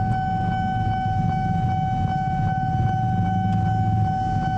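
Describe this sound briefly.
Level-crossing warning siren sounding a loud, steady high tone.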